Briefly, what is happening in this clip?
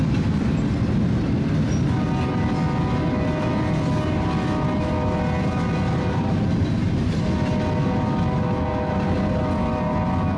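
BNSF double-stack intermodal train rolling past: steady rumble and clatter of steel wheels on the rails.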